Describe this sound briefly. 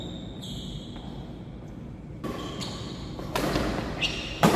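Badminton doubles rally.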